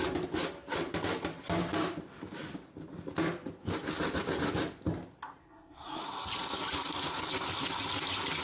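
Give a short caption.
Wet fabric vacuum-cleaner dust bag being scrubbed with a dish brush and rubbed by hand in a stainless steel sink, in runs of quick strokes with short pauses.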